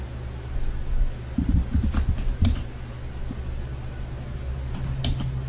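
Keystrokes on a computer keyboard: a cluster of clicks about one and a half seconds in and a few more about four and a half seconds in, over a low steady hum.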